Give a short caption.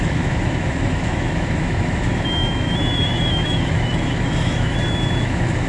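Fire apparatus diesel engines idling, a steady low hum.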